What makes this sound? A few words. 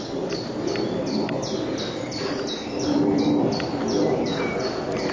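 footsteps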